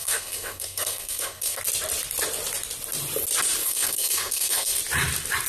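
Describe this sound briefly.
Pembroke Welsh corgi mouthing and tugging a rubber bone toy.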